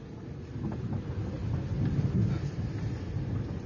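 Low rumble and rattle inside a car's cabin as it drives slowly over a potholed, flooded dirt street, a little louder a couple of seconds in.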